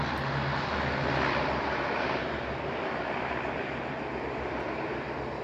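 Propeller engines of an amphibious firefighting plane droning as it flies low past, swelling about one and a half seconds in and then fading steadily as it moves away.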